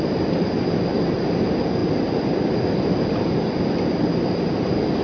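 Stream water rushing steadily over rocks, an even, unbroken rushing noise.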